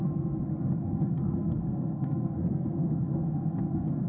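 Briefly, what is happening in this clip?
Steady drone of a Boeing 777-200's twin turbofan engines heard inside the passenger cabin in flight: a deep, even rumble with faint steady whining tones above it.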